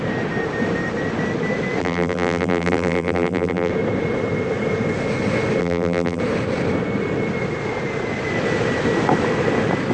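Steady rush of air from a hang glider in flight, with a faint thin whistle that drifts slightly up and down in pitch. One sharp click about nine seconds in.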